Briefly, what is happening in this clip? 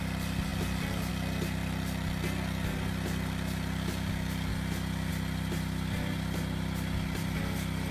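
Engine of a small tracked hedge-cutting machine running at a steady speed while its vertical cutter bar trims the hedge.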